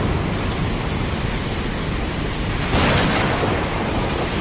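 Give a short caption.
Thunderstorm: thunder cracks and rolls several times over a steady rushing noise, with deep rumbles swelling after the cracks.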